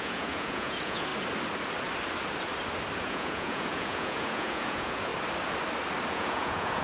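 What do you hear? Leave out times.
A river in spate after heavy overnight rain: fast, brown floodwater rushing and churning with a steady, unbroken noise.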